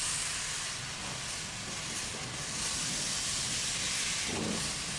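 Alco Tipo 70 steam locomotive hissing steam steadily, with a brief call near the end.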